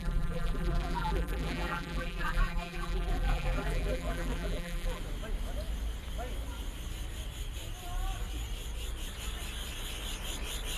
South Xizang Road, Shanghai - Bird and flower market
walk in the Bird and flower market, Binaural recording, Zoom H6+ Soundman OKM II
Huangpu, Shanghai, China, 3 December 2013, 13:33